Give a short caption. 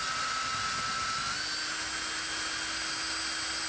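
Power drill with a 7.5 mm twist bit boring a hole into a small white plastic part.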